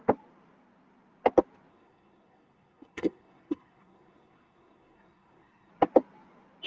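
Computer mouse clicking, heard over the video-call audio as quick pairs of sharp clicks every one to two seconds. Near the end there is a short, louder burst of noise with a high steady tone in it.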